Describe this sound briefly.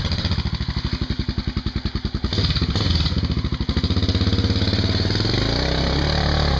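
Large single-cylinder enduro motorcycle engine revving unevenly as the bike works through mud, rising and falling in pitch.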